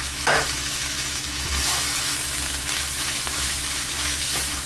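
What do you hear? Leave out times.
Kimchi fried rice sizzling in a frying pan as it is stirred and pressed with a wooden spatula. Sharp knocks of the spatula against the pan come at irregular moments.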